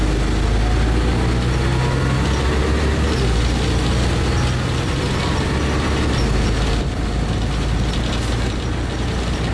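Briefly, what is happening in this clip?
Cummins LT10 straight-six diesel of a 1993 Leyland Olympian double-decker bus, heard from inside the lower deck: a steady engine note.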